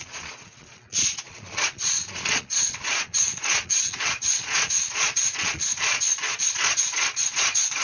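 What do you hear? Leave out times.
Fresh ginger scraped by hand in quick, even strokes.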